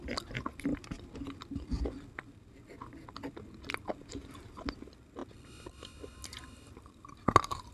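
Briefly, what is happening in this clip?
Close-miked chewing and crunching of black slate pencil and white paste, with wooden sticks scraping through the paste in a clay bowl.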